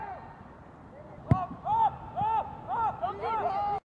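Soccer players shouting short, repeated calls on the field, with one sharp thud of a ball being kicked about one and a half seconds in.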